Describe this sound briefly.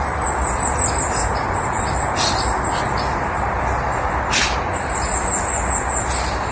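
Small birds singing.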